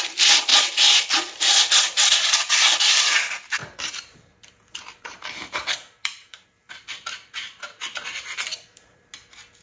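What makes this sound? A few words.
sandpaper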